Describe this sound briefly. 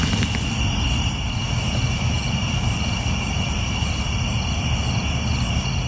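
Ground fountain firework hissing and crackling as it sprays sparks.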